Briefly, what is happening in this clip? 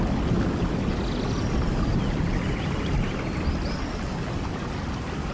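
Heavy rain and a waterfall making a steady rush of falling water.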